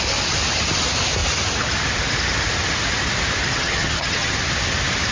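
Steady rushing noise of flowing water, like a forest stream or a distant waterfall, even throughout.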